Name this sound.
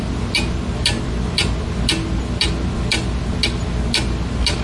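clock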